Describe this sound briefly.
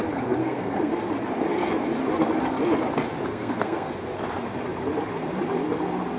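Stand-up jet ski engines running at racing speed, their pitch rising and falling as the riders throttle through the turns.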